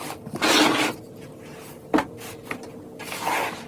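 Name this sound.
scrub brush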